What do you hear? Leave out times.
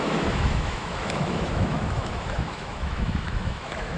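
Wind buffeting the microphone in a low rumble, over waves breaking and washing against the jetty's rocks.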